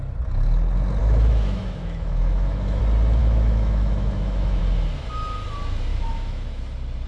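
Dump truck's diesel engine revved up to drive the tipper hoist while a load of sand slides out of the raised bed; the revs hold for a few seconds, then drop back to idle about four and a half seconds in.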